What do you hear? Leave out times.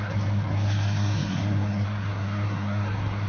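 An engine running steadily at low revs with a constant low hum.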